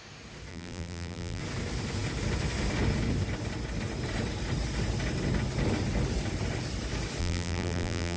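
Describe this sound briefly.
Narrow-gauge steam train running, with steady running noise and wheels clattering over the rails.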